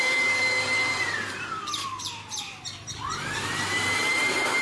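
Vacuum cleaner motor running with a steady high whine, switched off about a second in so that it winds down, then switched back on and spinning back up to full speed, with a few clicks in between.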